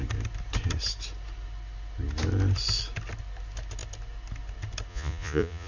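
Typing on a computer keyboard: a run of irregular keystrokes.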